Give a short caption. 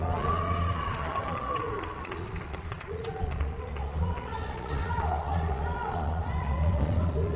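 Basketball dribbled and bouncing on a hardwood gym floor during play, with players and spectators calling out, echoing in the gymnasium.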